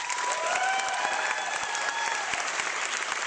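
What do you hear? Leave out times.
Audience applauding, a dense steady clapping.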